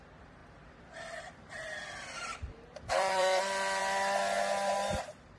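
Battery-powered handheld strapping tool on a plastic strap around a compressed clothing bale. It gives two short motor whirs with shifting pitch as it tensions the strap, then a loud steady buzz of about two seconds as it friction-welds the strap, stopping abruptly.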